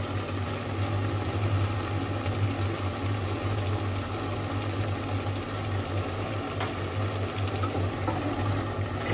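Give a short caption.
Metal ladle stirring and scraping mince and peas in a metal pot over a steady low hum and light frying sizzle.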